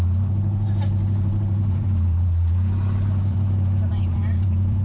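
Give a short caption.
Corvette V8 engine heard from inside the open-roof cabin, pulling at low speed. Its low note rises and falls with the throttle.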